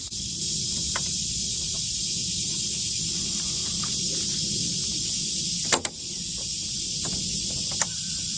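Steady high drone of insects, with a few short knocks from the outboard motor being handled and set on the boat's transom, the loudest about six seconds in.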